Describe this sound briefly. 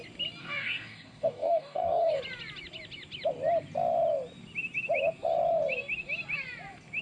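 A mockingbird imitating a car alarm.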